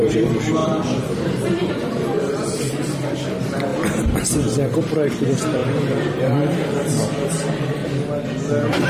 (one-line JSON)
{"title": "Czech Rep., Olomouc, Mariánská 4, St. Wencelas Restaurant", "date": "2011-02-10 17:00:00", "description": "the interior of St. Wencelas Restaurant", "latitude": "49.60", "longitude": "17.26", "altitude": "232", "timezone": "Europe/Prague"}